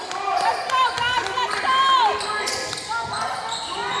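Basketball bouncing on a gym's hardwood floor during play, with several short, high-pitched shouts and calls from players and spectators, echoing in the large hall.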